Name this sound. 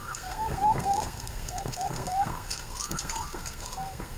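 animal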